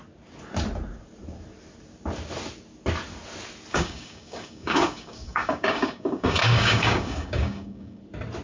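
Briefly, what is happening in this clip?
Irregular knocks, bumps and scrapes from a stainless-steel vacuum drum and a Henry vacuum being handled and shifted about on a concrete floor.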